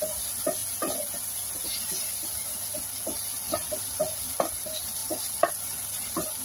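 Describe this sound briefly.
Wooden spatula stirring and scraping sliced meat and onion in a nonstick frying pan, with frequent irregular clacks against the pan over a steady sizzle.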